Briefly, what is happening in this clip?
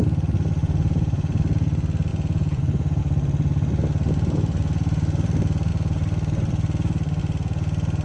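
Motorcycle engine running steadily while riding a dirt track.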